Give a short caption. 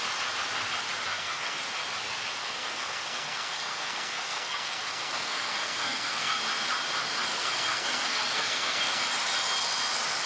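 OO-gauge model trains running on the layout's track: a steady whirr of small electric motors and wheels rattling over the rails, with a thin high whine held throughout.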